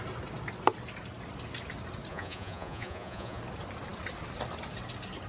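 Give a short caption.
Rain falling.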